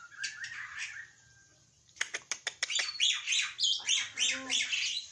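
Caged black-winged starling (jalak putih) singing: a soft whistled phrase, a short lull, then from about halfway in a burst of rapid sharp clicks and loud, harsh chattering notes.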